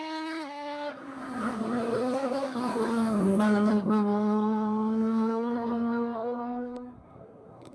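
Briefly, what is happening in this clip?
Autobianchi A112 race car's four-cylinder engine accelerating hard away from the hillclimb start, its note climbing and dropping back at each of several quick upshifts.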